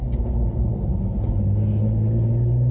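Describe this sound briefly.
BMW E46 330Ci's 3.0-litre straight-six with the rear silencer (back box) deleted, heard from inside the cabin while driving.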